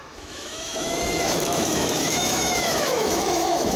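An electric power tool's motor running loud, its whine rising and then falling in pitch over a couple of seconds.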